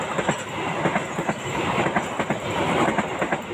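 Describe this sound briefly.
Diesel-hauled intercity passenger train arriving and passing close by at speed.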